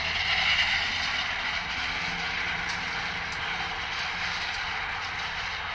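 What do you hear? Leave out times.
Tractor engine running under load with a Fella front and side disc mower combination cutting grass: a steady low hum under a whirring hiss from the mower. It grows gradually fainter as the tractor moves away.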